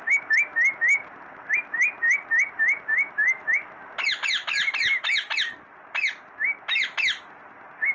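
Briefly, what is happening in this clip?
Lutino Indian ringneck parakeet calling in quick runs of short rising chirps, four or five at a time, over a steady background hiss.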